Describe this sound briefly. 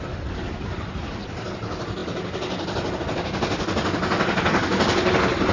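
JNR Class C56 steam locomotive C56 160 running past with its 12-series passenger coaches, getting louder as it approaches.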